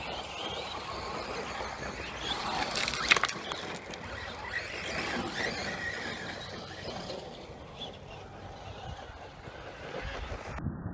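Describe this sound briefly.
Brushless electric RC cars running on a dirt track: a high-pitched motor whine and squeal that rises and falls as they pass.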